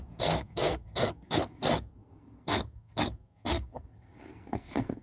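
Cordless drill-driver running a self-tapping screw through a steel mounting bracket into the dash panel, in a string of short trigger bursts about two to three a second with a brief pause partway through, the screw scraping as it bites; the last bursts are weaker as the screw seats tight.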